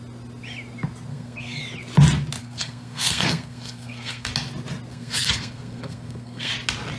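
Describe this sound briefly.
Leopard tortoise walking on a ceramic tile floor.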